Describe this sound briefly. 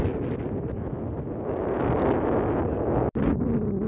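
Wind buffeting the microphone in loud gusts.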